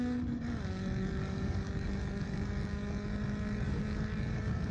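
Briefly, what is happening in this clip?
BMW 2002 race car's four-cylinder engine under hard acceleration, heard from inside the car, its pitch climbing slowly in long pulls.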